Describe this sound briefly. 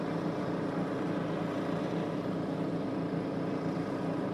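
A small engine running steadily at a constant speed, with no change in pitch or level.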